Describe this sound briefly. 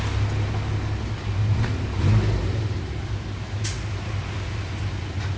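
Heavy earthmoving machine's diesel engine running steadily with a low drone, with irregular scraping and knocks from stones and soil being moved.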